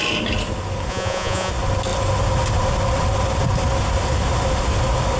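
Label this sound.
revolver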